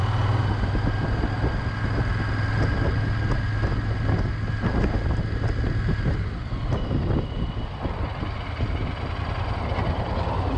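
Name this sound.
motorcycle engine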